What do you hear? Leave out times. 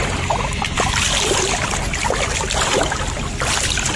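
Bare feet wading through shallow water, with irregular sloshes and small splashes.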